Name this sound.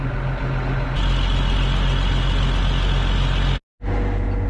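tractor engine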